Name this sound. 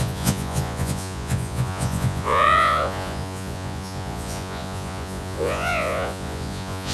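cat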